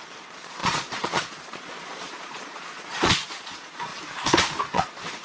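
Split firewood pieces knocking against each other as an armload is set down and stacked: a series of short wooden clunks, the loudest about three seconds in and several more close together near the end.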